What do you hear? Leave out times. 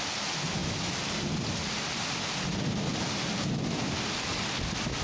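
Rain pouring steadily during a thunderstorm, with a low rolling rumble of thunder underneath.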